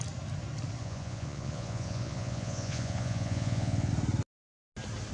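A steady low rumble that grows louder over about four seconds, then cuts out completely for half a second before returning.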